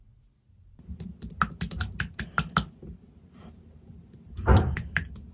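A plastic spoon working clear slime in a plastic tub: a run of quick sticky clicks and pops, then a louder squish just before the end.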